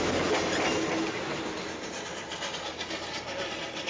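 Passenger railroad coaches rolling past at close range, their wheels clacking over the rails. The sound drops off sharply just over a second in.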